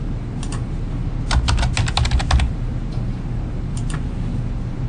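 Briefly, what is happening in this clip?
Computer keyboard typing: four runs of rapid keystrokes with short pauses between them, over a low steady hum.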